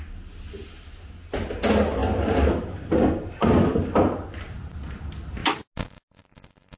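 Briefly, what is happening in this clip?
A pool shot.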